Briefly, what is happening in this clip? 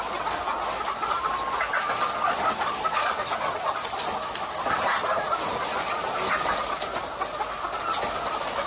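A large flock of caged white laying hens clucking and calling all at once in a steady, dense chorus, with a few louder single calls standing out now and then.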